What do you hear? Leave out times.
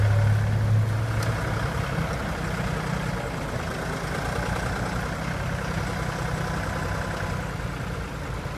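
John Deere 5310 loader tractor's diesel engine running while it works a manure pile.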